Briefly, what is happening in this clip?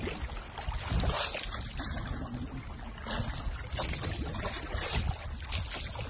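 Water trickling and lapping against the hull of a small wooden boat, with scattered light knocks on the boat and a faint steady low hum underneath.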